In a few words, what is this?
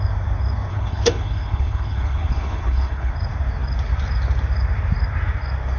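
insects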